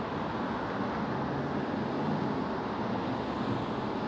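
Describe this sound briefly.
Car driving: a steady rush of tyre and wind noise that holds an even level throughout.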